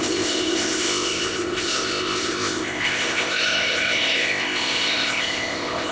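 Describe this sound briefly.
Bandsaw ripping the tongue and groove off a century-old reclaimed floorboard: a steady motor hum under the rasping cut of the blade through the wood.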